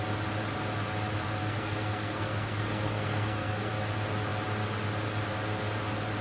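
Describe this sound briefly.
Steady electric motor hum under an even hiss, unchanging throughout, like a fan or air-handling unit running in a small room.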